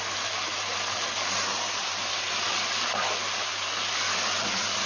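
Mutton keema and fried potato cubes sizzling in oil in a non-stick kadhai as they are fried and stirred with a spoon, a steady hiss with one louder stir-stroke about three seconds in.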